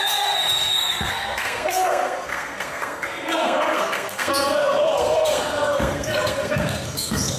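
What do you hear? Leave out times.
Basketball game sound in a gym: indistinct voices of players and spectators calling out, with a basketball bouncing on the hardwood floor.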